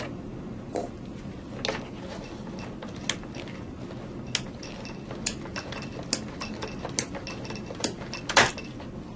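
Manual charging handle of an Eaton Series NRX power circuit breaker being pumped, ratcheting with a click about once a second as the closing spring is charged. The last two clicks near the end are the loudest.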